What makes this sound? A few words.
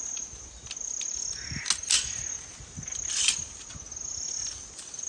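DNA sampling gun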